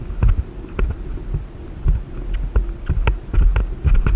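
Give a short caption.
Horse cantering on sand, heard from a rider-mounted GoPro: soft hoofbeats and clicks from the tack over a steady wind rumble on the microphone.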